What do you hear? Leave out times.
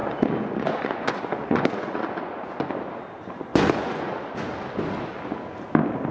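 Firecrackers and fireworks going off all over the neighbourhood: dozens of sharp bangs at irregular intervals over a constant rumble and crackle of more distant blasts.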